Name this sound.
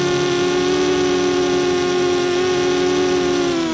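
drone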